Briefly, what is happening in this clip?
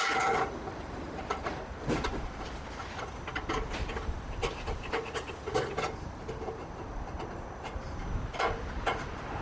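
Steel barge capping flashing being handled and fitted over a roof's barge board: scattered light clicks and knocks.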